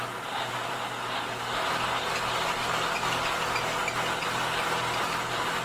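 Vertical milling machine running with its end mill side-cutting around the inside wall of a pocket in cast jig plate, the first rough pass after plunge cutting. A steady motor hum sits under the continuous noise of the cut, with scattered small ticks of chips.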